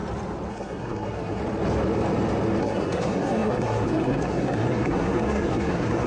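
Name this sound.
tractor engine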